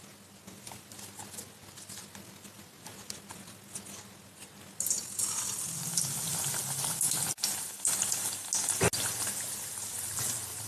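Gram-flour-battered potato slices deep-frying in hot oil: faint crackling at first, then a sudden rise into a steady sizzle about five seconds in as a slice goes into the oil, with sharp pops over the next few seconds. A low steady hum runs underneath.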